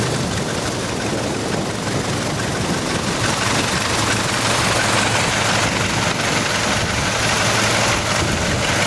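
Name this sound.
aircraft engine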